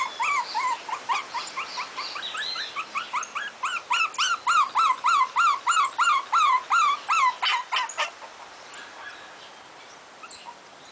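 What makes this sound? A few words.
puppy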